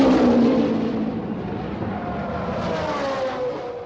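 Racing car engines at high revs, the note dropping in pitch as a car goes past at speed, loudest at the start, with a second falling sweep near the end as the sound begins to fade.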